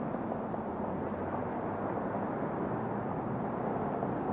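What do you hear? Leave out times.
A car being driven, with steady engine and tyre noise.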